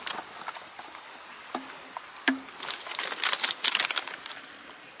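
Crinkling and rustling of an MRE flameless ration heater's plastic bag and cardboard packaging being handled, with a few light knocks. It is busiest about three to four seconds in.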